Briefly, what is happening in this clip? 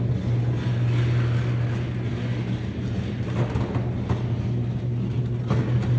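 Three-phase electric arc furnace from the 1970s melting scrap steel. The arcs give a loud, steady, deep electrical buzz with irregular crackling and cracks all through.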